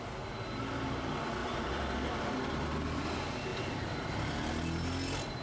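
Busy street traffic with engines running. One vehicle grows louder, its engine rising in pitch, and passes close about four and a half seconds in, then the sound drops away suddenly.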